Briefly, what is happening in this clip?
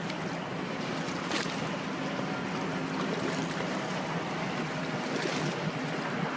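Steady wind and river-water noise on a phone microphone.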